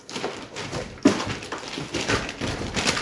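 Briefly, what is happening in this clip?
Cardboard packaging and plastic wrap being handled: irregular rustling, scraping and knocks as a cardboard insert and plastic-wrapped shock absorbers are pulled from a long box.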